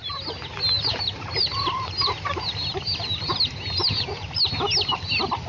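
A flock of young chickens peeping constantly, with many short, high, falling chirps overlapping and lower clucking calls among them.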